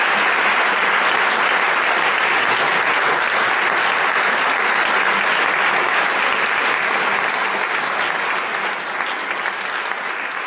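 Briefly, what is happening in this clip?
Audience applauding.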